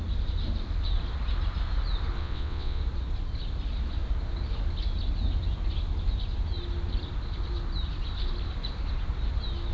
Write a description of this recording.
In the woods, Sound of the waves